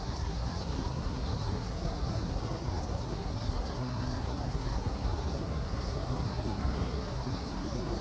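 Outdoor ambience: a high insect chirp repeating evenly, about every two-thirds of a second, over a steady low rumble. A steady hum comes in near the end.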